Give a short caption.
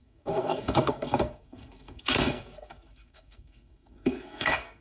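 Hard plastic storage tubs and their lids being handled with gloved hands: clicks, knocks and rubbing of plastic.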